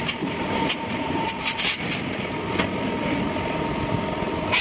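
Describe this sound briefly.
Forging-shop machinery running steadily, with irregular sharp metal clanks and knocks.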